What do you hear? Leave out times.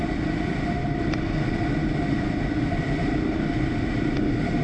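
The engine of a small off-road vehicle running at a fairly steady speed while being ridden, with a dense low rumble underneath.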